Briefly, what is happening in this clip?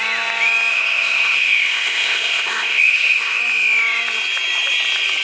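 Protest crowd blowing whistles and horns: repeated high whistle blasts that rise, hold and fall, over lower held horn notes and crowd noise, a steady din of protest.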